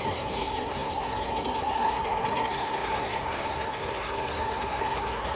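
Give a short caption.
Small electric feed pellet mill running steadily under load, pressing crushed dry straw mixed with corn into pellets, with an even mechanical drone and a steady whine.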